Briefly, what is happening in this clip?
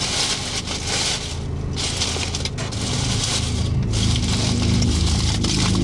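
Crackling and crushing of a foil food tin being handled during eating.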